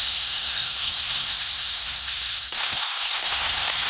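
Sliced onion, carrot and freshly added green capsicum sizzling in hot oil in an iron kadai, the sizzle getting louder about two and a half seconds in, with a few faint clicks.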